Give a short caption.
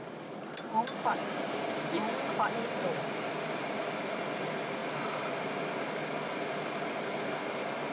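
Steady hum in a moving car's cabin from the engine and air-conditioning fan.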